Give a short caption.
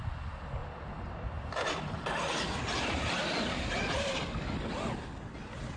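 Traxxas UDR radio-controlled desert truck being driven over stony ground.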